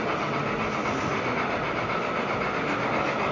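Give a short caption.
Gauge 1 model BR 80 steam tank locomotive running along the layout track at speed, a steady running noise over the constant background hum of the exhibition hall.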